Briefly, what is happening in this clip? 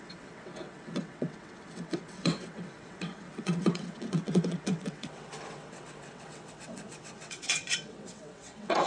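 Metal parts of an airsoft gun being handled and taken apart by hand: scattered clicks, clinks and short scrapes of metal on metal.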